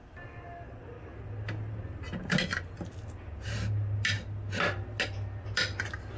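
A metal spoon clinking against a ceramic plate while scooping cooked squash: about seven sharp, irregular clinks, starting about two and a half seconds in.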